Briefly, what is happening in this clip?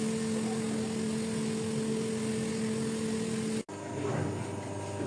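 Steady mechanical drone of running workshop machinery, a low hum with one higher overtone.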